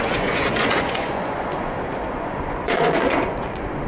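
Raw lamb pieces slide and splash from a metal basin into a large aluminium pot of water, followed about two and a half seconds in by a loud, ringing metal clank of the basin against the pot. A wood fire crackles under the pot throughout.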